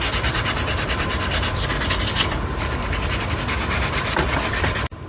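Steady rough rubbing on wood with a fast, even pulse of about eight or nine strokes a second. It cuts off abruptly about five seconds in.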